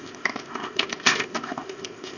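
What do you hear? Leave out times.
A kitchen mixer tap runs into a stainless steel sink while dishes are washed by hand, with frequent clinks and knocks of plates, mugs and cutlery against each other and the sink.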